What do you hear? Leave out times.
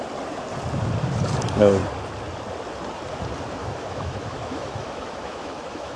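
Steady rushing of the flooded Great Morava river's water.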